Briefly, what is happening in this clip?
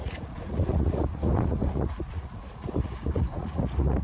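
Wind buffeting the microphone, gusting unevenly over the fading run of a West Midlands Railway diesel multiple unit pulling away.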